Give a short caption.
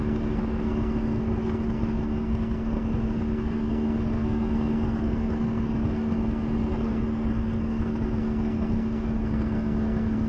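Bass boat's outboard motor running steadily at cruising speed.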